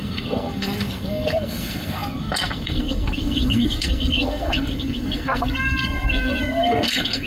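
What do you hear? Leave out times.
A hen and her chicks calling.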